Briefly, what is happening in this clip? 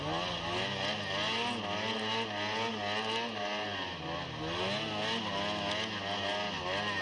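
Snowmobile engine running under way, its pitch rising and falling again and again as the throttle is worked through deep snow.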